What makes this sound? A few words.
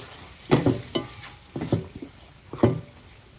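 frying onion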